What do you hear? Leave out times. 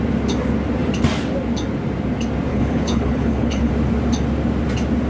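Inside a city bus: a steady engine and ventilation hum.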